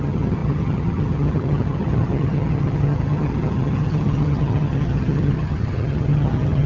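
Busy city street traffic noise: a steady low rumble of passing vehicles, dipping briefly about five and a half seconds in.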